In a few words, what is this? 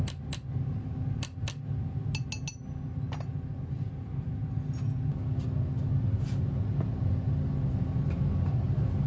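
metal tapping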